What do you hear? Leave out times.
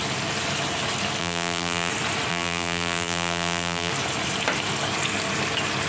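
Chicken thighs and garlic cloves sizzling steadily in hot oil in a frying pan, with a few faint clicks along the way.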